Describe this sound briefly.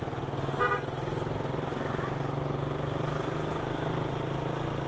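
Motorcycle engine running while riding through town traffic.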